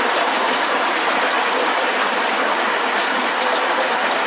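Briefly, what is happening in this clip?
Steady, even rushing noise of outdoor ambience, with a few faint high chirps now and then.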